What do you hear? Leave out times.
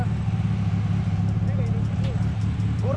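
Proton Putra's 4G93 twin-cam four-cylinder, fitted with a 272 high cam, idling steadily at a constant pitch, with indistinct voices talking over it.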